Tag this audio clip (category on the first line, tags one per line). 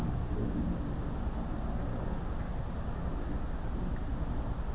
Soundscapes > Nature
data-to-sound
field-recording
soundscape
artistic-intervention
weather-data
modified-soundscape
Dendrophone
alice-holt-forest
nature
natural-soundscape
raspberry-pi
phenological-recording
sound-installation